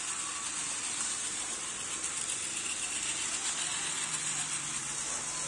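Battery-powered toy trains, a Chuggington Koko among them, running together on a plastic track set: a steady whir of small motors and wheels on the track.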